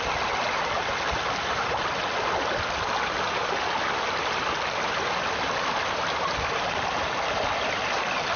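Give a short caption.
Shallow creek running over a rocky bed: a steady, unbroken rush and babble of water.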